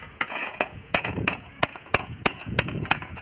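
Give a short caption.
A hammer beating a flattened tin-plate can sheet against a brick.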